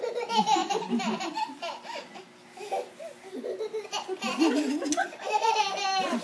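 A toddler laughing in repeated bursts, with lower-pitched adult laughter mixed in.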